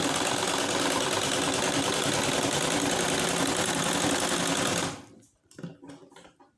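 Sewing machine stitching a seam at a fast, even rate, then stopping abruptly about four and a half seconds in, followed by a few faint clicks and rustles of the fabric being handled.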